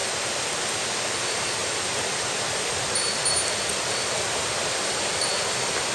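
Rushing mountain stream: a steady, even rush of water, with a brief high ringing tone, like a small bell, a few times.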